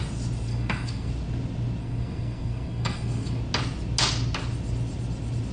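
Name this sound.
chalk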